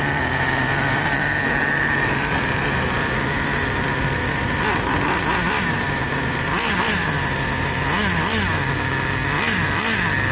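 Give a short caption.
Traxxas TRX 3.3 two-stroke nitro engine of a Revo 3.3 RC truck running during break-in. It idles high-pitched while the throttle is blipped again and again.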